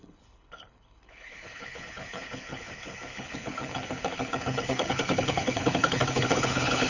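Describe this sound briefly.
An electric drill with a masonry bit boring into a ceramic toilet tank lid, enlarging a pilot hole.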